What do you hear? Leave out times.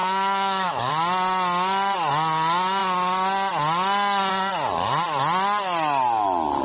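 Two-stroke chainsaw cutting through a felled sengon log.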